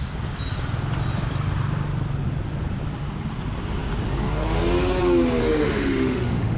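Riding on a motorbike through busy city traffic: its engine hums steadily under wind rush and the noise of surrounding scooters and cars. About four and a half seconds in, a nearby engine's pitch rises and then falls as it revs close by.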